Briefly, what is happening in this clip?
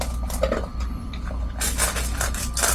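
Jindo dog eating from a stainless steel bowl: irregular crunching and chewing, with small clicks against the metal bowl.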